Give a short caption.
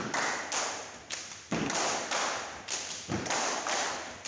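A group performing body percussion in unison.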